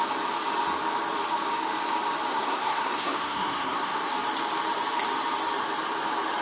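Hot-air rework station blowing steadily onto a phone's glass back to soften its adhesive: an even rush of air with a thin steady whine.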